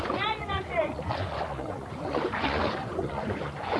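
Legs wading through floodwater, the water sloshing and splashing unevenly. A voice calls out briefly in the first second.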